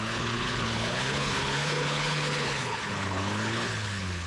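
Off-road 4x4's engine running hard under load. The revs climb about one and a half seconds in, then fall away about a second later, and the sound changes abruptly near the end.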